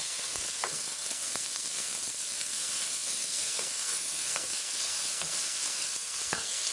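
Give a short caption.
Stir-fry vegetables sizzling in oil in a stainless steel pan, with a steady hiss. They are stirred with a wooden spoon, which gives a few short knocks against the pan.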